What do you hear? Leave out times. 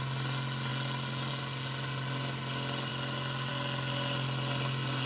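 Case IH tractor's diesel engine running flat out under full load while pulling the brake sled.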